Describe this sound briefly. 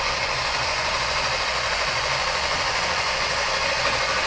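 Kawasaki Z250's 249 cc parallel-twin engine idling steadily.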